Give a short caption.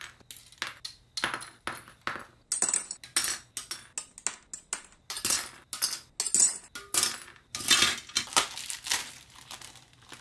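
Many short sharp clicks and snips of hard plastic model-kit parts being cut from the sprue with nippers and handled on a cutting mat.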